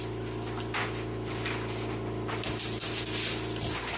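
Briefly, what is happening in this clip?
Dogs playing on a wood floor: scattered clicks and scrabbles of claws and paws, with light knocks against a wire crate, over a steady low machine hum.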